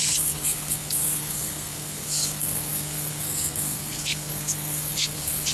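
Scrambled analog pay-TV sound off a VHS tape: a steady low hum under hiss, broken by irregular short, scratchy crackles. This is the garbled audio of an encrypted broadcast seen without a decoder.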